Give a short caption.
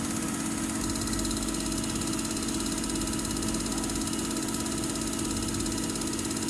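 Common-rail injector test bench running steadily during a Denso injector flow test, its high-pressure pump turning at 500 rpm with the rail held at 80 MPa. It makes an even machine hum with several steady tones.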